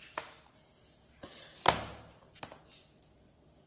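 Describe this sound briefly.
An umbrella cockatoo biting and shoving at a clear plastic takeout container: scattered clicks and crackles from the plastic lid, and the tray knocking on a glass tabletop.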